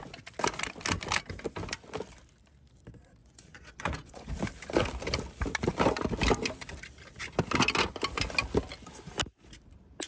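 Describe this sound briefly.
Rummaging through a garbage bin: plastic bags crinkling and rustling, with bottles and plastic containers knocking together. It comes in two long stretches with a brief lull between them.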